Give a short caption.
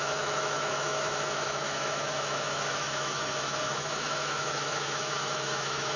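Belt grinder running, its abrasive belt grinding the edge of a steel knife blank with a steady hum and hiss.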